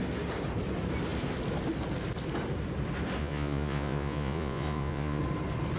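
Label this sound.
freight train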